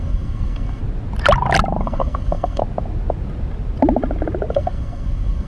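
Underwater gurgling and bubbling as a spearfisher dives, heard through the camera's own microphone. There is a loud splash-like burst about one and a half seconds in, and a second burst about four seconds in that breaks into a quick run of bubbling pulses rising in pitch.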